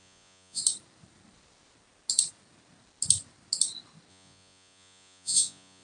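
Five faint, sharp computer mouse clicks, irregularly spaced, against near silence.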